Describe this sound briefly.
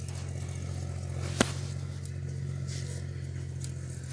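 Sonalika DI-35 tractor's diesel engine idling steadily.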